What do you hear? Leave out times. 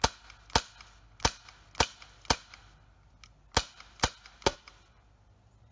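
CO2 air pistol firing about fifteen sharp shots.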